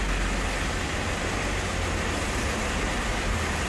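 Steady background rumble with a hiss over it, with no distinct tool strikes or clicks.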